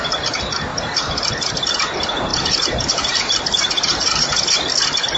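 Night insect chorus: rapid, high, pulsing chirps over a steady rushing noise. No lion call is heard.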